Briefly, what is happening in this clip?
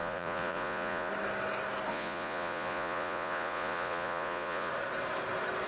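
Concrete vibrator paver running.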